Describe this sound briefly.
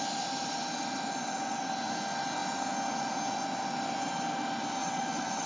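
Mosquito XET helicopter's turbine engine running steadily on the ground.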